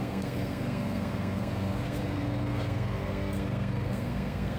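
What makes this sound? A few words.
engine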